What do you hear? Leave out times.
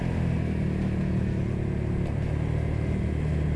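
Scooter engine running through an aftermarket DSM exhaust, a copy of a CMS pipe, while cruising; the exhaust note holds steady.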